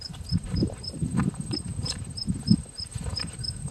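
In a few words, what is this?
cricket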